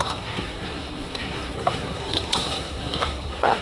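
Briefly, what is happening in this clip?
Kangkong (water spinach) sizzling as it stir-fries in a nonstick pan, with a few short clicks and scrapes of the stirring utensil against the pan.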